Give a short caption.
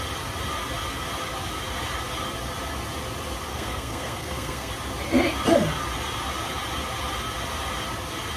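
Steady whir of a road bike's tyres and drivetrain spinning on indoor rollers, ridden at a hard interval effort.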